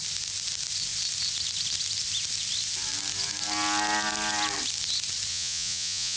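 A single long, low moo-like call about three seconds in, lasting nearly two seconds and dropping in pitch as it ends. A steady low hum and hiss from the worn film soundtrack run underneath.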